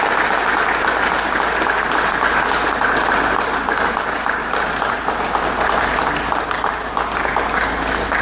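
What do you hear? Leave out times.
Audience applauding.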